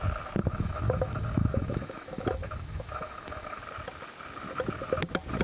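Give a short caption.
Handling noise from a handheld camera: irregular low rumbling and rubbing with a few sharp clicks.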